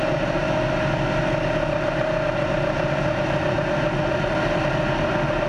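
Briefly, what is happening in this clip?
Race car engine running at a steady high-speed cruise, over a constant rush of wind and tyre noise.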